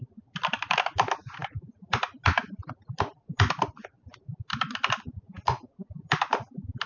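Typing on a computer keyboard: runs of quick keystrokes broken by short pauses.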